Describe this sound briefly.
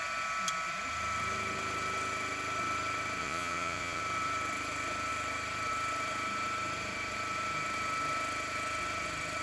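Milling machine spindle running with an end mill cutting a carbon-fibre block: a steady whine made of several held tones.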